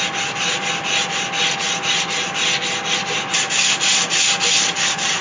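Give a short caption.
Fine-grit sandpaper (about 220–250 grit) rubbed by hand along a wooden flintlock rifle stock in quick back-and-forth strokes.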